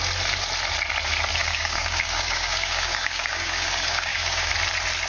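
Stuffed bitter gourds (karela) frying in hot oil with cumin seeds in a tawa: a steady sizzling hiss flecked with small crackles, over a low steady rumble.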